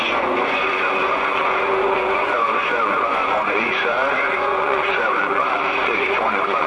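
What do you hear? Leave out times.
CB radio receiving distant stations during a skip opening: garbled, overlapping voices over steady hiss, with steady whistle tones coming and going as carriers clash.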